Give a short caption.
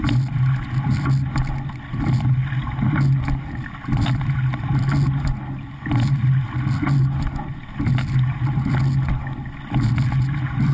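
Racing rowing shell (a men's coxless pair) under way at race pace: water rushing past the hull under a steady low rumble.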